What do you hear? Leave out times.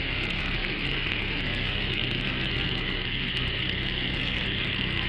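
Piper PA-38 Tomahawk's four-cylinder Lycoming engine and propeller droning steadily, heard from inside the small cockpit.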